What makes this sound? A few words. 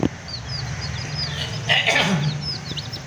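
chick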